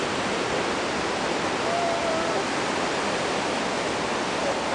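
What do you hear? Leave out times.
Steady surf washing ashore.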